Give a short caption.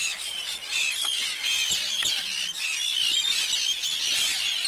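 A flock of seabirds calling, many high-pitched calls overlapping continuously.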